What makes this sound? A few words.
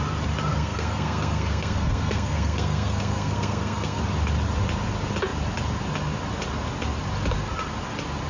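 clicks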